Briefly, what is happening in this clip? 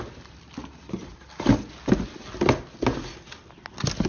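Footsteps and handling noise.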